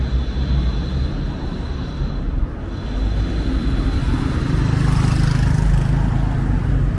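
City street traffic: a car drives past, swelling to its loudest about five seconds in, over a steady low rumble.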